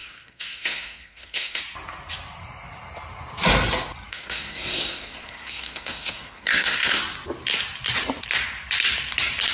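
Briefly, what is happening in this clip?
A raw southern rock lobster's shell cracking and snapping as it is broken apart by hand and its tail meat pried out, in irregular runs of sharp cracks.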